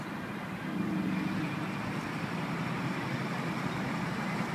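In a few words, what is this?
boat engine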